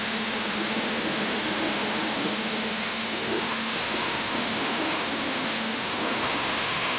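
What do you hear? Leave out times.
Water-jet cutting machine's high-pressure jet hissing, an even, steady rush with a steady low hum underneath.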